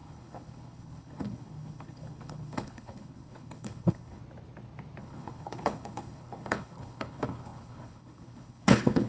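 Scattered small clicks and ticks of a hand screwdriver working screws into a Roomba's plastic bottom cover, with a louder clatter about eight and a half seconds in as the screwdriver is set down on the wooden table.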